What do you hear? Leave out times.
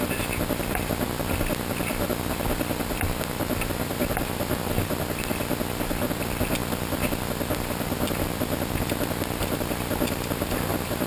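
Steady low rumble of wind and movement noise on a body-carried camera moving along a dirt trail, with sharp clicks and taps at irregular moments.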